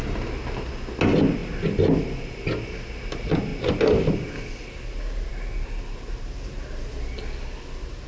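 A few separate clunks and knocks from a car bonnet and its prop rod being handled, most of them in the first half.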